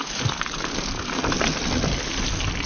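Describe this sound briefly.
Mountain bike rolling over a rough trail.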